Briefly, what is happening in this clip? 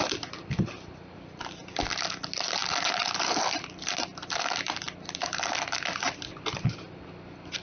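Foil trading-card pack wrappers being torn open and crinkled by gloved hands, one pack after another.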